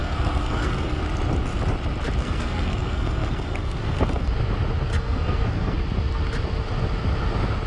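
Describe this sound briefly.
Motorcycle on the move, with heavy wind noise buffeting the action camera's microphone over a steady low rumble.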